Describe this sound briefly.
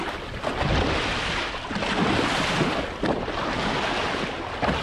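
Small Senator 500 boat running across open sea. Wind buffets the microphone and water rushes past the hull.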